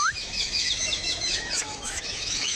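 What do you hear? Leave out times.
Flock of caged parrots, ring-necked parakeets among them, chirping densely without a break.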